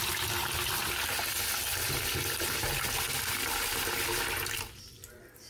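Tap water running into a plastic colander of dried black beans in a stainless steel sink while a hand swishes the beans. The water stops about four seconds in.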